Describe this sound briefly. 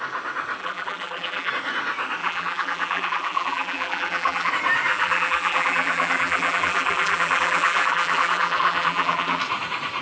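Bachmann Webb Coal Tank OO-gauge model locomotive running with its coaches, a steady rushing noise of the train and its sound decoder that swells and fades as it passes.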